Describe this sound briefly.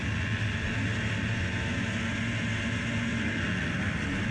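Motocross motorcycle engine at racing speed, revs rising and falling with throttle and gear changes.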